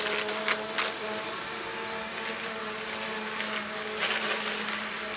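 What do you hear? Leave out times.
Bissell PowerForce Compact upright vacuum running on carpet with a steady motor drone and a high whine, sucking up a pile of crunchy debris. Irregular sharp crunches and rattles come through as pieces hit the brush roll and fly up into the bin.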